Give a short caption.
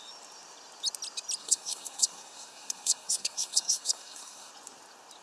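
Small birds pecking and cracking sunflower seeds on a wooden feeder perch.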